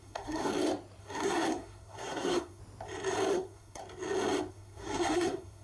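Flat metal file drawn in steady strokes across the end of a silver bezel strip, about one rasping stroke a second. The end is being filed straight and square so the bezel's two ends meet in a tight, gap-free join for soldering.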